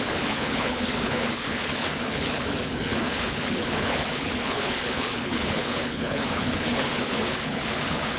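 Horizontal stainless-steel rotating drum mixer for mushroom spawn and substrate, running with a loud, steady mechanical noise and a low hum.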